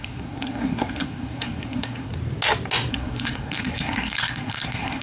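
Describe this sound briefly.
Small plastic toy parts being handled.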